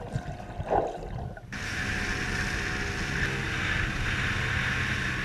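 Underwater splashing and bubbling for the first second or so, then cutting suddenly to a motorboat under way: steady engine noise with wind and water rushing past the hull.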